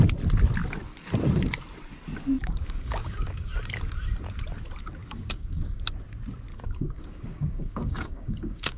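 Small waves lapping against a plastic kayak hull, with wind buffeting the microphone; a few sharp clicks come through now and then, the clearest about five and a half and eight and a half seconds in.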